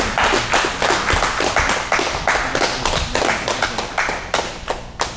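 A roomful of people clapping in a fast, dense patter that thins out and dies away near the end.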